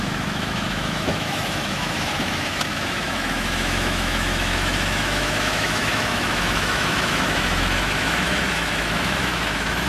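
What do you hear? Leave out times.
Heavy diesel trucks running slowly over a potholed, water-filled road, engines at low revs with tyre noise on the wet surface.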